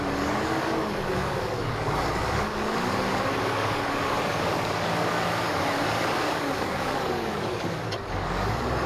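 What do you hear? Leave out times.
John Deere cable skidder's diesel engine working hard as it digs out a stump with its front blade: the revs swell and drop back again and again.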